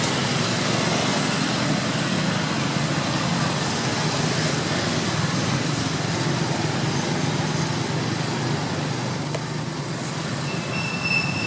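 Steady low rumble of vehicle traffic, with a high thin squeal starting near the end.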